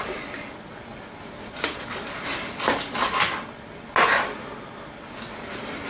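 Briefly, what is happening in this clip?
Knife slicing a grilled steak on a plastic cutting board: irregular cutting strokes, with the blade knocking and scraping on the board.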